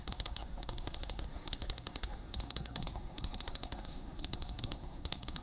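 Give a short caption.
Roccat Nyth gaming mouse being clicked and its scroll wheel turned.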